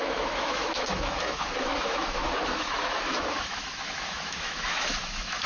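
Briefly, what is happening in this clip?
Water spraying from a garden hose spray-gun nozzle onto seed pots of compost, a steady hissing patter of droplets.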